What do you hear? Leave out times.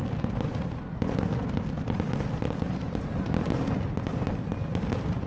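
Daytime aerial fireworks going off in a rapid, continuous barrage of bangs and crackling reports.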